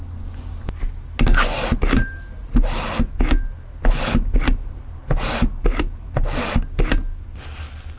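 Hand-soap pump bottle pressed five times, about one press every second and a half, each stroke a short squirt.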